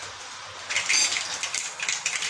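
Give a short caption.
Black mustard seeds crackling and popping in hot oil in a kadhai.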